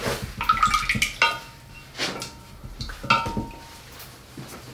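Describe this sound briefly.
Brush strokes and handling on wet watercolour paper: scattered soft clicks and scrapes.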